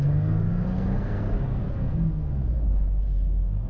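Toyota FJ Cruiser's 4.0-litre V6 engine revving hard while driving up sand dunes, heard from inside the cabin. The engine note climbs in pitch for about the first second, then falls back.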